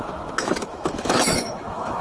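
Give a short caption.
Highway traffic passing with a rising and fading swell of a vehicle going by, broken by a few sharp clanks and clicks of tools and a plastic tool case being handled.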